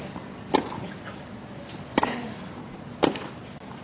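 Tennis rally on grass: racquets striking the ball back and forth, four sharp pocks about a second apart.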